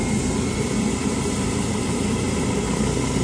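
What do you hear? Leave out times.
Helicopter turbine engines running on the ground: a steady rushing drone that slowly grows louder.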